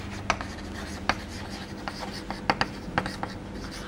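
Chalk writing on a chalkboard: faint, scattered taps and short scratches of the chalk as a word is written.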